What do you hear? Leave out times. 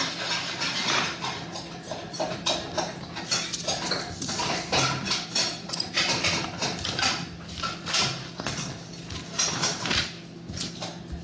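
Dishes and utensils clinking and clattering in many short, irregular knocks, over a faint steady hum.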